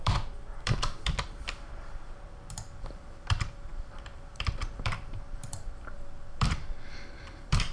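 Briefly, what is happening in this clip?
Computer keyboard keystrokes: about a dozen sharp, irregularly spaced taps as shortcut keys are pressed, over a faint steady hum.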